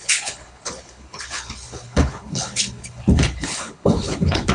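Scattered knocks and dull thumps, the loudest about three seconds in, from a phone camera being handled and carried through a small room.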